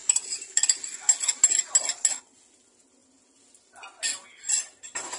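A quick run of sharp clinks of kitchenware against a bowl and frying pan while beaten egg is poured in, then a quiet gap and a few more clinks about four seconds in.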